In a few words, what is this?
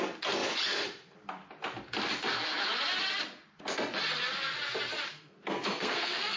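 power drill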